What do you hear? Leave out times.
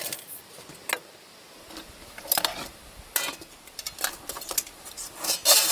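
Aluminium camping cookware clinking and clattering as nesting pots, a pan, a lid and a stove windscreen are unpacked and set down on a wooden table: many short separate clinks and knocks.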